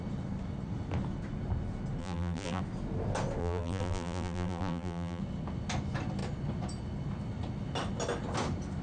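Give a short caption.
Onboard sound of a 1950 Nippon Sharyo-built Series 202 tram car.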